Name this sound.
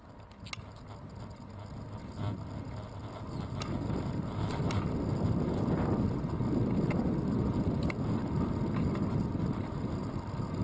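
wind noise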